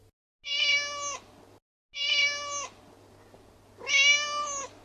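A cat meowing three times, each meow short and steady in pitch, the third the loudest.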